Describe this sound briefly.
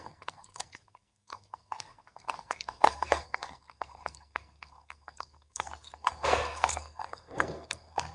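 Baby macaques chewing and crunching pieces of broccoli and carrot, close up: rapid wet crunches in bursts, with short pauses between mouthfuls.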